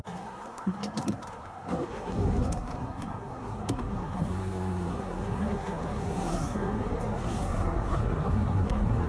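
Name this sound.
car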